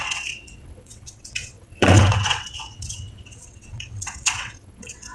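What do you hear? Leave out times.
Crisp, dry food being crumbled and crushed by hand: scattered crunching and crackling.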